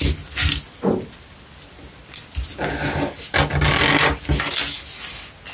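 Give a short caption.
Sheet of origami paper being folded into a cabinet fold and creased by hand: irregular crackling rustles and rubbing strokes as fingers press along the folds.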